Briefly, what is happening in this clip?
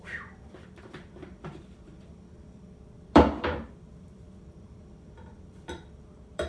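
Plastic clicks and knocks of a personal blender cup being unscrewed from its blade base and handled.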